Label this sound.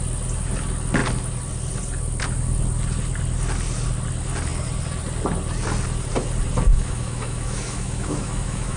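pickup truck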